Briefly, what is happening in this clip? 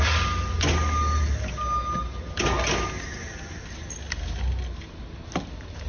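Low steady machine rumble with a series of sharp clicks and taps as black nylon tubing is handled on a wooden cable reel.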